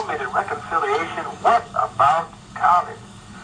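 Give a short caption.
A person talking in phrases with short pauses, the voice thin and tinny with little low or high end.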